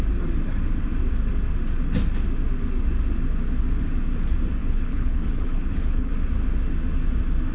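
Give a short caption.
Steady low rumble of a London double-decker bus heard from inside the passenger cabin, with a few light clicks or rattles now and then.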